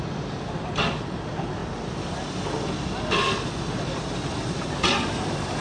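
Small steam tank locomotive moving slowly with its train: a steady low rumble with three sharp hissing exhaust chuffs about two seconds apart.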